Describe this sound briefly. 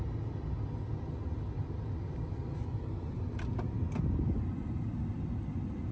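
Steady low rush of Airbus A380 cabin noise in cruise flight.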